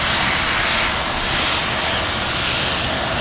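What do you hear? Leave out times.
AgustaWestland AW139 helicopter's twin turboshaft engines and rotors running.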